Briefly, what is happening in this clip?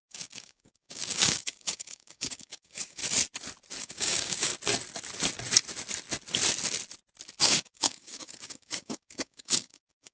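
Close-miked eating sounds: crispy fried fish being torn apart by hands in thin plastic gloves, crackling and crinkling in irregular bursts, along with chewing.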